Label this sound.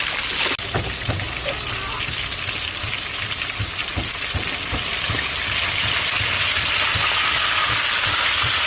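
deep frying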